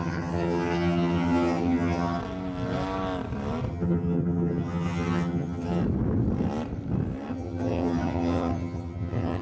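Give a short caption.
Engine and propeller of a Pilot RC Yak-54 aerobatic model plane in flight, its pitch gliding up and down with throttle and passes.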